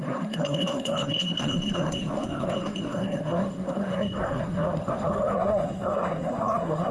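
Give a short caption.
A pack of beagles baying on a rabbit chase, many short overlapping bays.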